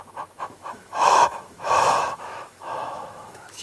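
A man breathing heavily without voice: a few quick short breaths, then two strong exhalations and a longer, softer one. It is a demonstration of pent-up tension being released through the breath.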